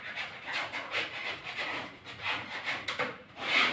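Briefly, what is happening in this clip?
Old wallpaper being scraped off a wall with a hand scraper.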